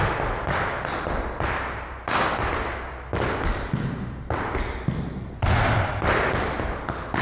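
Irish dance hard shoes striking a hard floor in scattered single beats and quick pairs, each strike followed by a long echoing decay.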